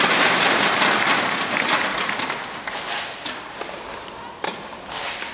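Spectators clapping after a tennis point, a dense patter of many hands that fades away over about three seconds. A single sharp knock comes about four and a half seconds in.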